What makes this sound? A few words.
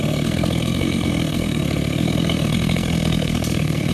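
chainsaw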